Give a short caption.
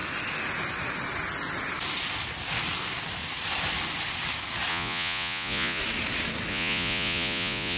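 Mushrooms sizzling in a skillet over a campfire after a splash of cognac is flambéed in the pan.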